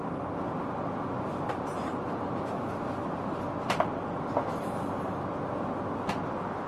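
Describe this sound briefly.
Steady cabin noise of an Airbus A380 in cruise flight: an even rush of airflow and engine noise.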